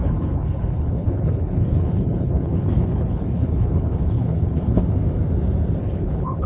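Steady low road and engine rumble inside a moving car's cabin. Near the end a short rising tone sounds.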